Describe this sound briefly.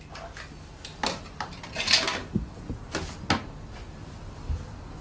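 A few light clicks and knocks of small objects being picked up and set down.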